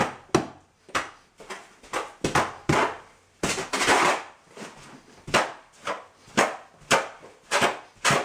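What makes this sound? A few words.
mortar hoe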